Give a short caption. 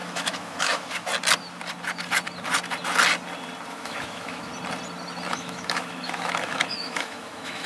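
Frottage rubbing.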